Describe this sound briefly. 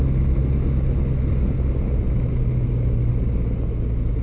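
Motorcycle engine running steadily at cruising speed, a continuous low drone with road and wind noise heard from on the bike.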